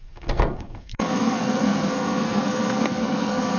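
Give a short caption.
Steady hum of a Vulcan OmniPro 220 welder's cooling fan, with a couple of faint clicks as its control knob is turned. Before that comes a stretch of low rumble and scattered knocks.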